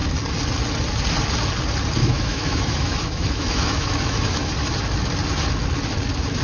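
Heavy rain beating on a moving car and tyres running through water on the flooded highway, heard from inside the cabin as a steady, even rush.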